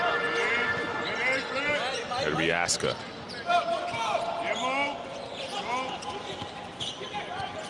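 Court sound of a live basketball game: the ball bouncing on the hardwood floor with sneakers squeaking as players move, and scattered shouts from players and bench. The loudest single knock comes about two and a half seconds in.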